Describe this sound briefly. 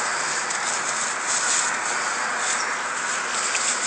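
Crinkly rustling of a tinsel pom-pom wand toy being shaken among bare twigs, coming in short irregular swells.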